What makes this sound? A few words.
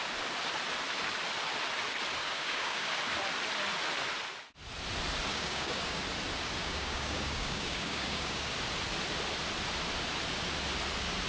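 waterfall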